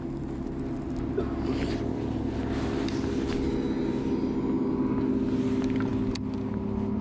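A bow-mounted electric trolling motor runs with a steady hum. There is a single sharp click near the end.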